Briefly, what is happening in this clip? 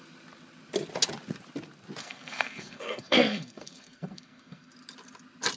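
Keys jangling and a series of clicks and clunks as the pickup's door is opened and someone climbs into the cab.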